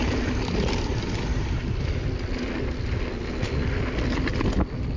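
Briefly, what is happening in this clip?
Mountain bike running fast down a dry dirt trail: wind buffeting the camera microphone and knobby tyres rolling over hardpack, with a steady hum and occasional knocks from the bike.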